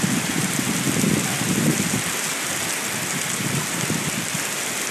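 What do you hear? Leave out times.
Heavy rain pouring steadily onto a wet street in a thunderstorm, with irregular low rumbles from gusty wind.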